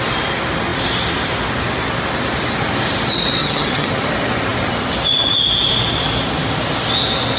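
Mori Seiki ZT1500YB CNC lathe machining behind its closed door: a steady hiss with short high-pitched squeals now and then, longer and more frequent from about five seconds in.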